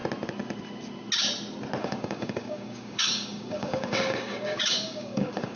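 Baby yellow-sided green-cheeked conure giving three short, shrill squawks about a second and a half apart, with light clicks in between.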